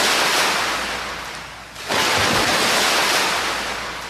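Ocean surf: two waves break, each rushing in suddenly and then washing out with a slowly fading hiss, the second a little over one and a half seconds in.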